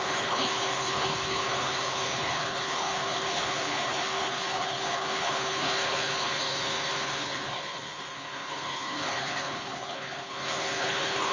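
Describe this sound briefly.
Electric dog clipper running steadily as it shaves through a pelt-matted coat.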